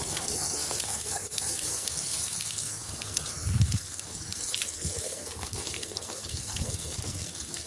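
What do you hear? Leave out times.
A jet of water spraying and splashing steadily across a wet rug.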